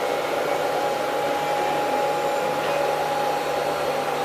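Steady mechanical hum and whirring noise of a running machine or fan, with a faint constant whine, unchanging throughout.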